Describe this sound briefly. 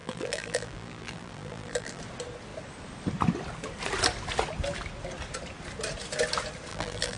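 A small cup dipped into a shallow stream and water poured back out of it, splashing and trickling, with clinks from the cup.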